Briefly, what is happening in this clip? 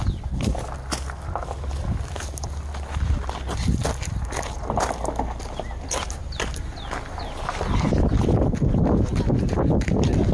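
Footsteps crunching on gravel.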